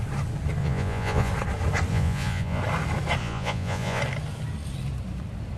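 Kittens' paws and claws scrabbling on newspaper in a cardboard box: a run of light scratches and rustles, busiest about two and a half to three and a half seconds in and dying away about four and a half seconds in, over a low steady hum.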